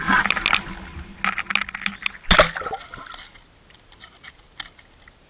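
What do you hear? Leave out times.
Scraping, crunching and knocking from an underwater camera being handled and brushed against something.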